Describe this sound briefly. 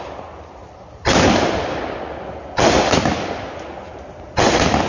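A 500-gram, 36-shot consumer firework cake firing.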